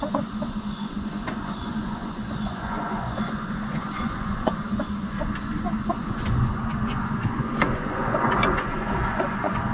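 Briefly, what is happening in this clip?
Backyard hens clucking softly while settling to roost at dusk.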